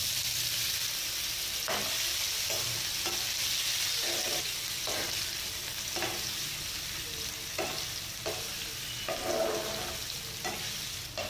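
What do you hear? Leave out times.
Paneer cubes sizzling as they fry in oil in a nonstick pan, with a spatula knocking and scraping against the pan as they are stirred.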